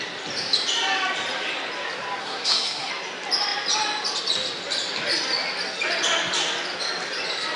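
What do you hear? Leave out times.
Basketball game sounds in a gym: the ball being dribbled on the hardwood court, with short high-pitched sneaker squeaks from the players and a steady murmur from the crowd in a large, echoing hall.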